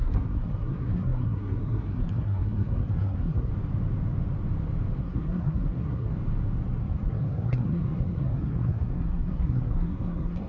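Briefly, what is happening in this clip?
2008 Suzuki Swift Sport ZC31's 1.6-litre VVT four-cylinder engine running steadily while driving, together with road and tyre rumble.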